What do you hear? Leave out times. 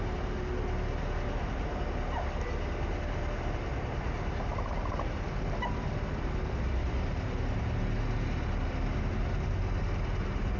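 City street traffic ambience: a steady low rumble of passing vehicles.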